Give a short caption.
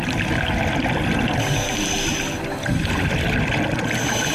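Scuba diver breathing through a regulator underwater.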